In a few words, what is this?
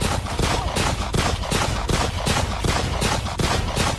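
gunfire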